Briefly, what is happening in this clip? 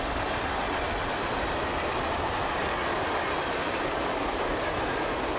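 Freight train tank cars rolling past close by: steady rumble and rattle of steel wheels on rail.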